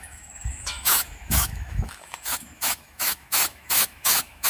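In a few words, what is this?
spray can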